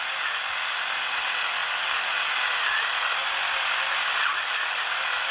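Flafster battery-powered electric pepper grinder running steadily, its small motor grinding peppercorns on a coarse setting.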